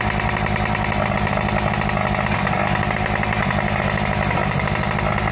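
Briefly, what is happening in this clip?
Yamaha F1ZR 116cc two-stroke engine running on its stand with a rattly, chattering beat.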